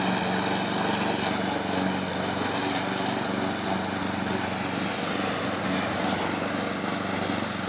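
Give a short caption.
Small single-cylinder engine of a walk-behind rotary lawn mower being started.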